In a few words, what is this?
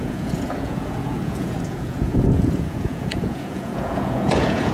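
fireworks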